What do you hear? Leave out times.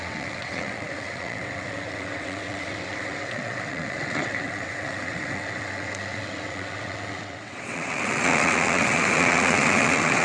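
Sumitomo SH350 LHD hydraulic excavator's diesel engine running steadily while it digs rocky soil.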